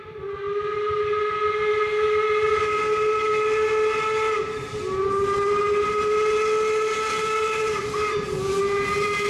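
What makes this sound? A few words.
steam locomotive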